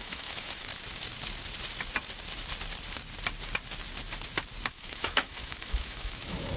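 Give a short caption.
Marinated chicken pieces sizzling steadily in hot peanut oil in a steel wok.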